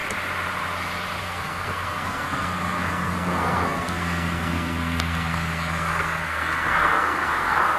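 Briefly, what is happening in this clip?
Outdoor background noise.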